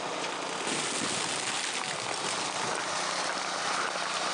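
A steady low engine hum, joined about half a second in by irregular crunching and crackling: footsteps and movement on snow-covered lake ice.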